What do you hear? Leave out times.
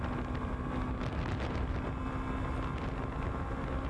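Hero Hunk single-cylinder motorcycle riding at speed, the engine's hum under heavy wind rumble on the microphone.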